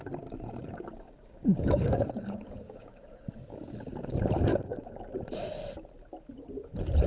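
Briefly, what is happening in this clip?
Scuba diver's breathing through a regulator, heard underwater.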